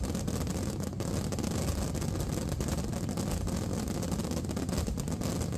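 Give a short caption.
Aerial fireworks shells bursting in a dense, unbroken barrage: rapid overlapping bangs merge into a continuous low rumble, with sharper cracks on top.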